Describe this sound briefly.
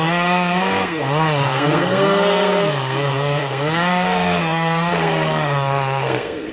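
Chainsaw running at high revs through a series of cuts into a tree trunk.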